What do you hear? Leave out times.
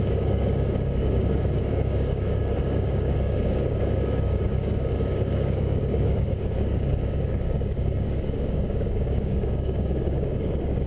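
Helicopter turbine engine and rotor running steadily, heard from inside the cabin: a loud, unbroken drone with a faint steady whine.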